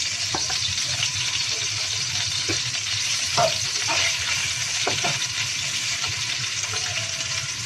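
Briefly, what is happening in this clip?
Chicken pieces frying in a wok with a steady sizzle.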